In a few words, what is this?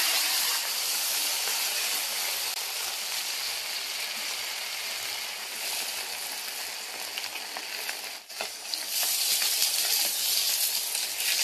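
frying food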